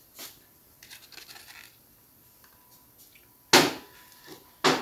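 Aluminium foil crinkling and rustling, with a few faint rustles first and then two short, loud crinkles about a second apart near the end.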